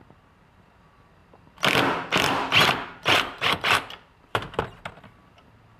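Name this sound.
impact wrench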